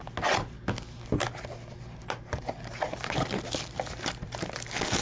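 Sealed baseball card box being handled and unwrapped by hand: its plastic shrink wrap crinkles and rustles, with scattered clicks and taps of fingers on the cardboard.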